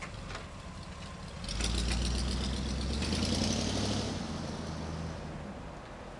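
Lifted square-body Chevrolet Blazer's engine running at idle, with a few light clicks, then revving up loud about one and a half seconds in and fading away near the end as the truck moves off.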